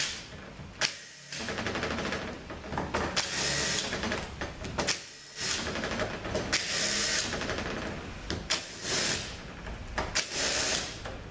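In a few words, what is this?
cordless drill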